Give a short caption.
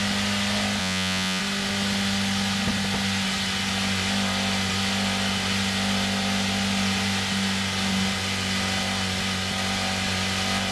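Historic racing sports car engine heard from inside the open cockpit, running at steady, unchanging revs while cruising at about 50 mph, with a constant rush of wind and road noise over it.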